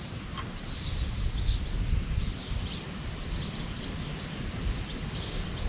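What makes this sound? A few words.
bird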